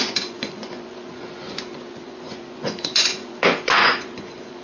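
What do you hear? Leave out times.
Hand tools clinking and knocking against the coffee mill's housing as it is taken apart with pliers.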